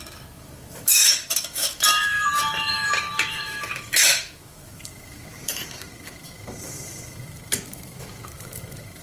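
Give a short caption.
Metal parts and tools clinking and knocking on a workbench while a hedge trimmer's gear head is handled, in a string of separate sharp clinks.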